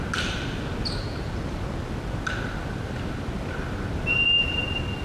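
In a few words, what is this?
whistle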